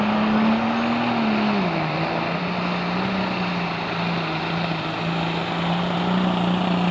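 Turbocharged diesel engine of a Super Stock/Pro Stock pulling tractor running hard, with a dense rush of exhaust and turbo noise over a steady engine note. The note drops in pitch about one and a half seconds in, then holds steady.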